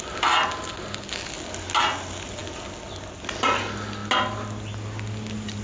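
Thick-cut bacon sizzling in its grease on a Cuisinart 360 gas griddle, with four short scrapes and clacks of metal tongs on the griddle top as the bacon is turned and the bagel halves are lifted.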